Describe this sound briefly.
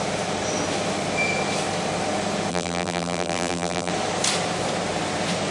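Steady mechanical hum and rumble of the running evaporator rig's machinery.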